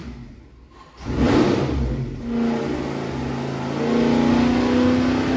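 632 cubic-inch big-block V8 with Holley EFI running on an engine dyno. The sound fades away briefly about half a second in, comes back with a sudden loud rev, and settles into steady running that grows louder about three and a half seconds in.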